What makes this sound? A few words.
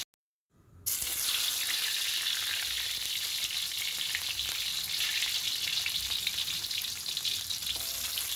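frying oil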